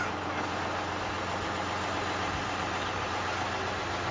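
Small narrow-gauge diesel locomotive's engine idling steadily with a low hum.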